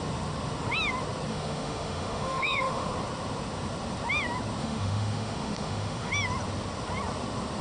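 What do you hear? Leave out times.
Little owls (Athene noctua) giving their cat-like mewing courtship calls.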